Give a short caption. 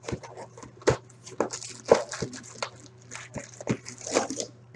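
Cardboard box of Upper Deck hockey card packs being torn open and its foil packs handled: scattered clicks and rustles.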